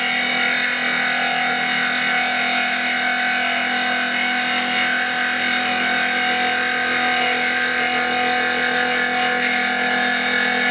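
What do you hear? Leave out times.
Spindle of a 6090 CNC router running steadily, a high whine made of many unchanging tones, as its 12 mm three-flute end mill moves along and trims the edge of a chipboard board to square it to the machine.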